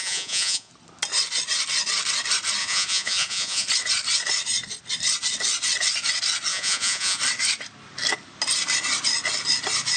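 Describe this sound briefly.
Steel knife blade being sharpened on a flat sharpening stone.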